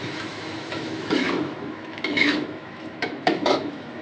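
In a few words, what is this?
wok stirring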